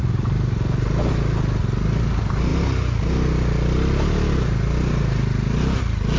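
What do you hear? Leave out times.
Motorcycle engine running as the bike is ridden over a rough, rocky track, loud and continuous.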